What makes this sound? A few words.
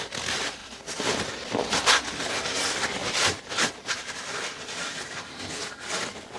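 paper towel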